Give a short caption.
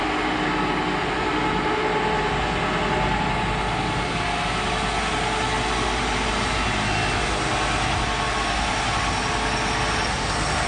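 Sewer or drain pumping truck at work, its engine and pump running in a steady, noisy drone.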